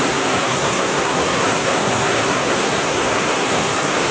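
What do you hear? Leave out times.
Steady rush of a cave stream pouring and foaming over travertine rocks.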